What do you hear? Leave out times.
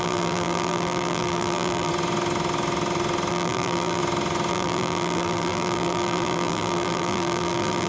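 Steady mechanical hum with several fixed tones over a hiss, unchanging throughout: running noise of the equipment used to transfer silent regular 8mm film, not sound from the locomotives on screen.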